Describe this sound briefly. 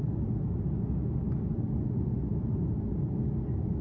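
Steady low rumble of engine and air noise heard inside the cabin of an Airbus A330 airliner, unchanging in level throughout.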